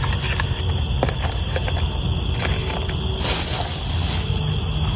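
Crickets chirring steadily over a low background rumble, with plastic rustling and light clicks as a plastic food container and a plastic bag are handled. The rustling gets louder from about three and a half seconds in.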